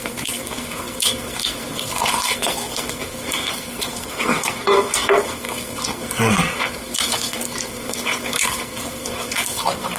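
Close-miked eating of a deep-fried baby back rib: biting and chewing, with irregular crunches of the fried crust and wet mouth smacks. A faint steady hum runs underneath.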